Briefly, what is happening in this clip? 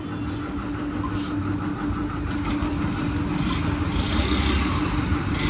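A motor vehicle engine running steadily: a low rumble with a steady hum, growing gradually louder.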